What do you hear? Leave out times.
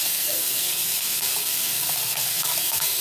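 Zucchini, onion and clams sizzling in oil in a nonstick wok, stirred with a wooden spoon that knocks and scrapes against the pan in short clicks.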